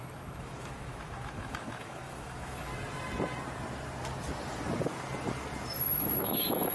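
City street traffic noise: a steady engine hum that fades out about four seconds in, with scattered clicks and knocks and louder road noise near the end.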